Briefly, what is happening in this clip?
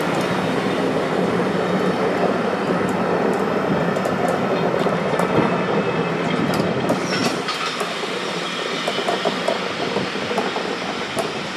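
Railway passenger coaches rolling past on the track, the wheels clattering over rail joints with some squeal.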